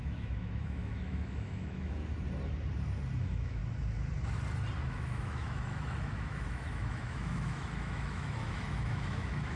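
Outdoor city traffic noise: a steady low rumble of road traffic, with a broader hiss that swells about four seconds in.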